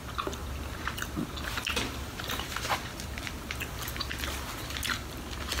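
A person chewing a fresh piece of gum close to the microphone: faint, irregular soft clicks and smacks of the mouth, about one or two a second.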